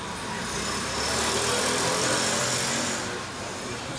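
A road vehicle passing by: its noise swells about a second in and fades away a little after three seconds, over a steady low hum.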